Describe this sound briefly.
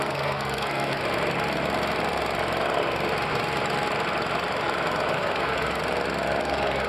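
Petrol-engined vibratory plate compactor running steadily as it is pushed over newly laid concrete interlocking pavers.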